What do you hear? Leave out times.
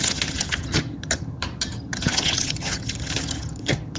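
Foam-bead slime being stretched, squished flat and poked by hand: dense crunching and crackling of the foam beads with bubble pops.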